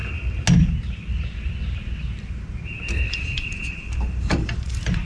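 A single sharp metal knock about a second in as the grab handle is seated on the steel boat-trailer ladder, followed by a few light clicks of the frame being handled. A steady high insect buzz comes and goes behind it.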